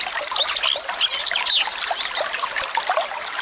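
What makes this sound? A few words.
water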